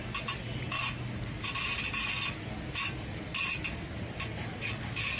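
Steel ladle scraping across a large flat iron griddle in repeated strokes, spreading egg over a paratha. The longest strokes come about one and a half seconds in and near the end, over a low steady hum.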